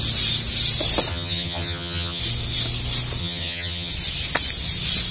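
Leafy cannabis branches rustling as they are handled, over a steady high hiss, with a few faint clicks.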